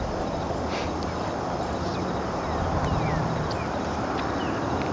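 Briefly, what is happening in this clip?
Outdoor ambience: a steady low hiss, with faint, scattered short high chirps and a thin, steady high tone over it.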